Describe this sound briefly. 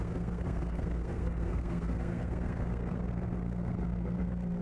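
Yamaha Exciter jet boat's engine running loud and steady while the boat cruises, an even drone under a rushing noise.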